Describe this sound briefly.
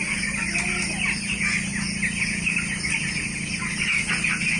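A flock of two-week-old broiler chicks peeping continuously, many short high chirps overlapping.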